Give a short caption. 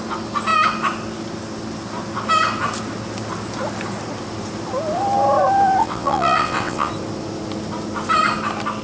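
A mixed flock of hens clucking while they feed on a raw fish carcass.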